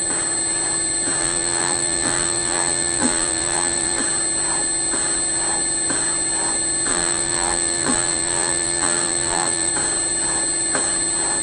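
Bridgeport slotting head cutting a keyway in a steel motor coupler: a steady motor whine with its ram stroking the cutter up and down at about two strokes a second.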